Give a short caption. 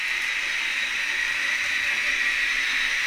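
Sound-equipped Hobbytrain N-scale BR 110 and BR 112 model electric locomotives running with their trains: a steady whirring hiss that grows slightly louder.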